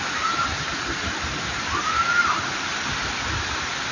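Steady rushing of a waterfall, with a couple of short whistled notes that rise and fall over it, the longer one about two seconds in.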